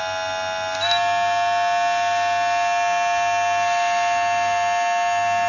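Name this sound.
hair clipper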